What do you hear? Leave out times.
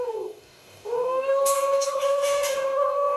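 Conch shell (shankha) blown in two long blasts, each held on one steady note that sags in pitch as the breath runs out.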